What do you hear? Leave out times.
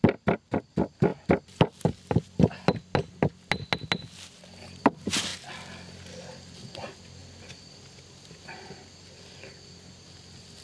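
Pestle pounding in a stone mortar.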